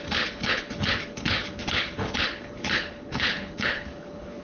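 Kitchen knife chopping an onion on a wooden cutting board: a quick, slightly uneven run of sharp chops, about three a second.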